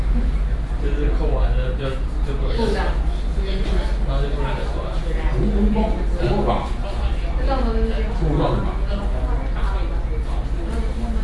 At the station platform, The train passes by
Taichung City, Taiwan, 27 February, 13:06